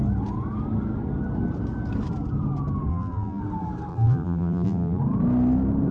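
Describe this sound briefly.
Police car siren on a slow wail.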